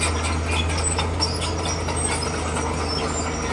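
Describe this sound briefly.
Komatsu crawler bulldozer's diesel engine running steadily under load, with the clatter of its steel tracks and blade as it pushes a pile of broken stone.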